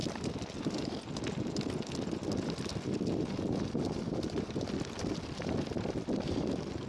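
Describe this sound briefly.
Sacco dog cart rolling over a gravel track behind three running dogs: wheels on gravel and the patter of paws make a steady crackling rush full of small clicks.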